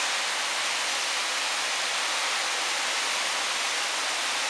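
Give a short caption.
Heavy rain pouring down in a cloudburst, a steady, even hiss of the downpour.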